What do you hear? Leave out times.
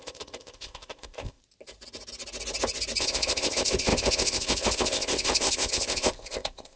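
Hand tool scraping and paring beech inside the throat mortise of a wooden plane body.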